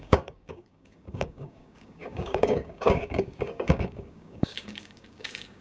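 Close handling noise: a run of small knocks and clicks as the camera is moved and set down. Near the end, the plastic wrapper of a Penguin chocolate biscuit bar crinkles as it is pulled open.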